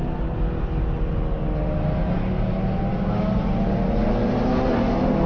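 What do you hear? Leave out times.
Car engines revving and accelerating, with the pitch rising and falling several times.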